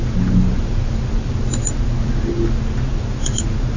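Computer mouse button clicked twice, about two seconds apart. Each click is a quick pair of sharp ticks, press then release, over near silence.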